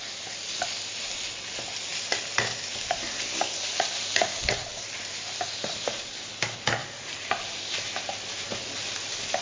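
Beef strips, scrambled egg and sliced green chilli sizzling in hot coconut oil in a nonstick wok as the beef is cooked through, with a steady hiss. A wooden spatula stirs and knocks against the pan in quick, irregular strokes.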